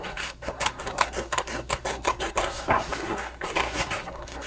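Scissors cutting a circle out of a sheet of paper: a quick, irregular run of short snips.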